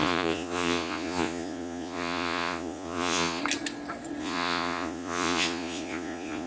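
Small sharp clicks and scrapes of a DIP chip's metal pins being worked into a socket on a circuit board by hand, several of them scattered through, over a soft hiss that swells about once a second and a steady low hum.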